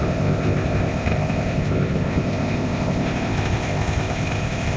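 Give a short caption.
Dual-sport motorcycle engine running at riding speed on a loose gravel track.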